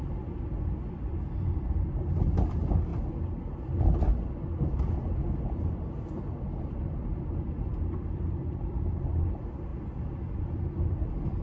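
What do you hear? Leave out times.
Car engine and road rumble heard from inside the cabin.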